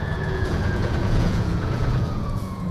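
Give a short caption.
Electric drive whine of a MAN Lion's City Hybrid bus heard from inside, over road rumble and rattling. The whine rises in pitch as the bus speeds up and falls as it slows.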